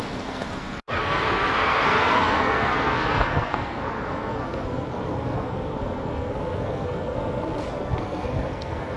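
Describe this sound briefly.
Wind rushing over the camera microphone while cycling alongside a road, with passing traffic.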